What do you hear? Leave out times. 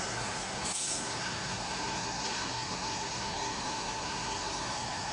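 Steady fan and airflow noise from a ZM-R730A rework station running, with a faint steady whine.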